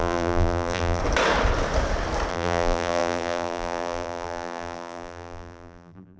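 Skateboard wheels rolling over rough asphalt, with two sharp clacks about half a second in, the rolling noise fading away over the following seconds.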